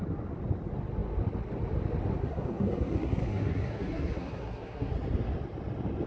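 Highway traffic noise: engine rumble and tyre hiss from vehicles on the road, with wind buffeting the microphone. The hiss swells about three seconds in.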